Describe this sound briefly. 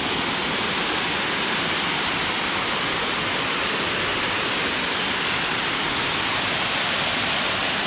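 Waterfall running.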